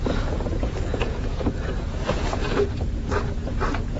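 Low steady rumble of water around a kayak hull, with faint irregular clicks and taps from the rod, reel and kayak gear being handled during the fight with a hooked fish.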